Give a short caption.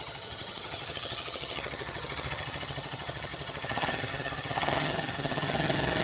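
Zongshen 250 motorcycle engine idling with an even, pulsing rhythm.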